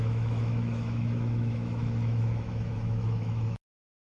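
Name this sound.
outboard motor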